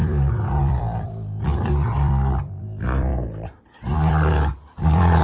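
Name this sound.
dog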